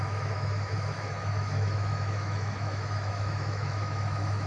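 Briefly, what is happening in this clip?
Steady low machine hum with a thin, constant higher whine over it, the running noise of kitchen machinery such as a fan or refrigeration unit.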